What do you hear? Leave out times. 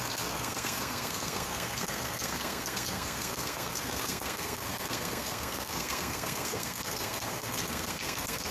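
Steady rain falling, with many sharp taps of drops landing close by.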